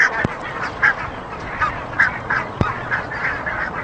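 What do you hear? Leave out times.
A large flock of geese honking as it flies over, many calls overlapping in quick succession.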